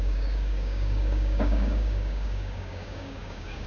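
Low rumble that swells for the first two and a half seconds, then fades.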